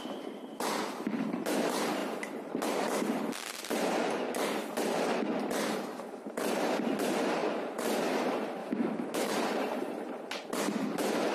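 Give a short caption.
Fireworks going off in quick succession: a steady run of sharp bangs from shells launching and bursting.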